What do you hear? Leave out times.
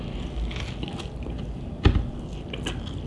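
Close-miked chewing of a bite of Burger King's Impossible Whopper: wet mouth clicks and crunching at an irregular pace.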